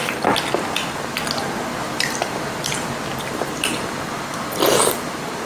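Close-up eating sounds: chewing and small mouth noises as rice and soup are eaten from a metal spoon, with scattered light clicks. A brief louder noise comes about five seconds in.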